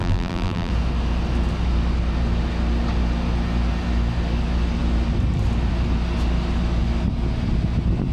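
Steady machinery drone from running HVAC equipment: a strong low hum with a few steady low tones under an even rushing noise.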